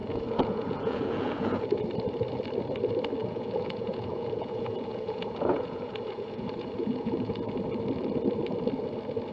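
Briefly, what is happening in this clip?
Underwater ambience through an action camera's waterproof housing.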